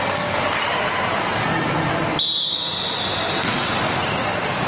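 Echoing din of a big hall full of volleyball matches: voices and the thuds of balls being hit, with a referee's whistle blown once for about a second in the middle, typical of the signal to serve.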